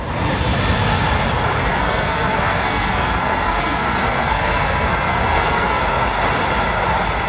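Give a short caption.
Rail traffic heard in three cuts.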